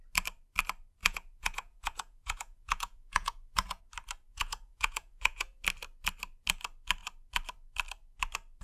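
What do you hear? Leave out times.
Redragon K617 Fizz 60% mechanical keyboard with red switches being pressed.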